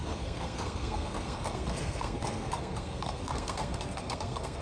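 Hooves of two horses clip-clopping on stone paving, the strikes growing louder and more frequent from about one and a half seconds in, over steady low street noise.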